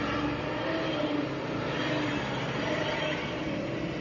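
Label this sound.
truck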